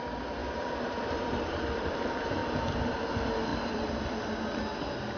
Sound effects > Vehicles
tram-samsung-5
vehicle, outside, tramway